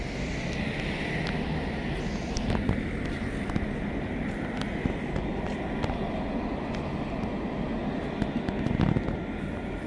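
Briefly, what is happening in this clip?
Street noise beside tram tracks.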